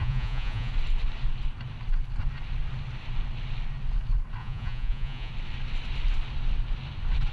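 Wind buffeting the microphone of a camera on a mountain bike ridden fast along a loose, gravelly dirt trail, over the steady rolling crunch and hiss of the tyres on the gravel.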